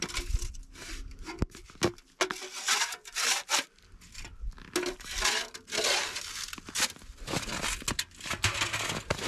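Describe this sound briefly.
Irregular metal clinks, knocks and rustling as a small camp wood stove and its parts are handled and packed away.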